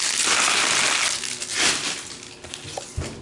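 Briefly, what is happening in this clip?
Foil trading-card pack wrappers being crinkled and torn open by hand, in several long bouts of crackling with short pauses between them.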